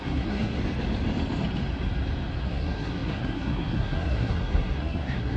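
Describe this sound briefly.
CSX coal train's open-top coal cars rolling past steadily: a continuous rumble of steel wheels on rail with clickety-clack, over faint steady high tones from the wheels.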